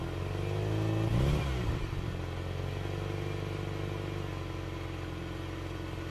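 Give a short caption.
Volvo V60 car engine running as the car pulls away.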